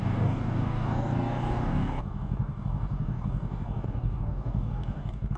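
Motorcycle engine running with its revs easing down, under a layer of wind and road noise. About two seconds in, the higher noise cuts off abruptly and the engine carries on as a steady, low, even putter.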